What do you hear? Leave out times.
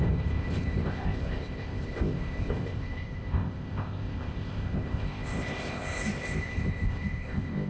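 Inside a moving tram: the steady rumble of the wheels on the rails and the running gear, with scattered clicks over the track and a thin steady whine.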